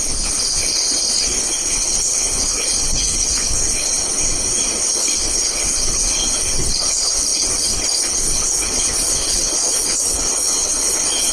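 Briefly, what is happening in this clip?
Crickets and other night insects calling steadily, a high, pulsing chorus.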